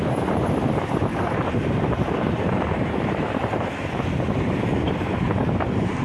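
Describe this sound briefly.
Sea breeze buffeting an open microphone: a steady, loud rumble of noise with no distinct sounds in it.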